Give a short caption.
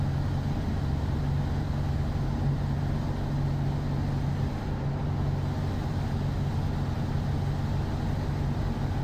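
Steady low drone of engine and road noise inside a vehicle cruising at highway speed.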